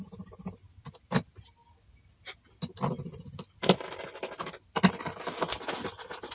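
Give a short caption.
Small screws being set into a turntable's metal motor cover plate and driven with a hand screwdriver. Scattered small metallic clicks and ticks run throughout.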